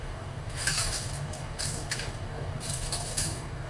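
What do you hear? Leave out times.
Small plastic cat toy clicking and clinking against a ceramic tile floor as a kitten bats it around, in irregular clusters of sharp taps, over a steady low hum.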